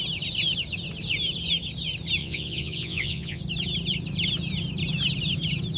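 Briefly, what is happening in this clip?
A flock of young kampung chickens and chicks peeping continuously: many short, high, downward-sliding chirps overlapping one another, over a low steady hum.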